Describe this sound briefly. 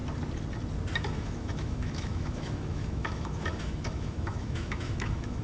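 Wooden stirring stick clicking and tapping irregularly against the sides of a plastic container while stirring crystal powder into hot water to dissolve it, over a low steady hum.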